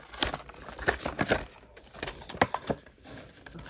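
Cash and paper envelopes being handled: irregular rustling and crinkling with small clicks as banknotes are taken out of a budgeting envelope.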